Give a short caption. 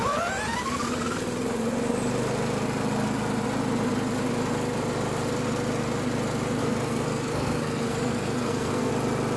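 Talon lawnmower engine spun over with a power drill on its flywheel nut, standing in for the broken recoil starter.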